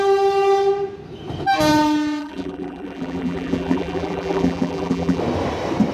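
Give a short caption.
Electric locomotive's horn sounding as a WAP-4-hauled passenger train approaches.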